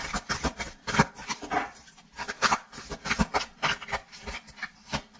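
A deck of tarot cards being shuffled by hand: a run of irregular papery strokes and taps, several a second.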